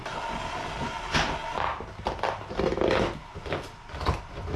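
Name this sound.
cordless drill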